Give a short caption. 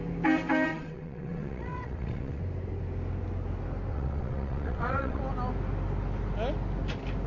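Vehicle engine running steadily.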